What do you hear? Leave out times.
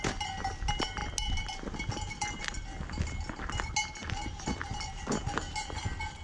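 Cowbells on grazing cattle clanking and ringing without pause, several bells sounding at different pitches.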